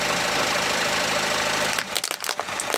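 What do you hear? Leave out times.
A car tyre rolling slowly over plastic toys and plastic bottles and crushing them, with about five bursts of cracking and snapping over the steady sound of the car's engine idling.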